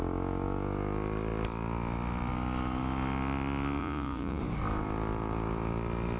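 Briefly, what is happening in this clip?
Motorcycle engine accelerating through the gears.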